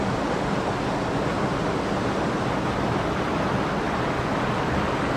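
Steady rushing water: an even, continuous noise with no swells or breaks.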